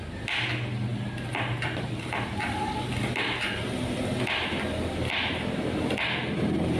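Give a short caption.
Kitchen knife chopping carrot on a plastic cutting board.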